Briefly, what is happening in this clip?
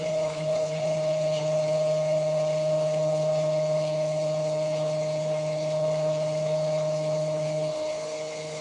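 Stick blender running steadily with its head held at the bottom of a beaker, emulsifying garlic aioli.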